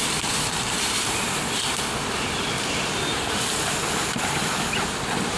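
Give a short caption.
Dry branches and undergrowth rustling and cracking as firewood is gathered.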